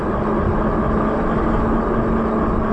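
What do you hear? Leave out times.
Electric bike riding at speed: wind rushing over the handlebar-mounted microphone, with a steady hum from the hub motor and tyres.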